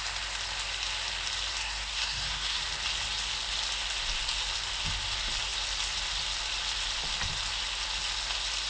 Bacon cooking in a cast-iron pan
Bacon sizzling on a stove. Minimal pops and splatters, mostly a low, constant sizzle. 60Hz band was cut due to fridge noise next to the pan. Recorded on a Tascam DR-40X and edited in Audition.
bacon, cook, cooking, food, fry, frying, kitchen, pan, sizzle, sizzling, stove